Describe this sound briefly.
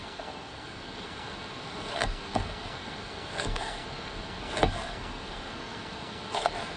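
Small hatchet chopping garlic cloves and a green chilli on a wooden cutting board.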